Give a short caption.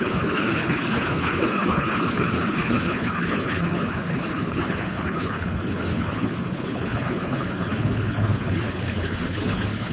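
Heavy diesel truck's engine running steadily as it rounds a hairpin bend, with a continuous hiss.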